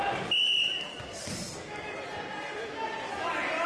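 A referee's whistle blown once, a short, steady, high blast about half a second in, starting the wrestling from the referee's position, over crowd voices and shouts in a gym.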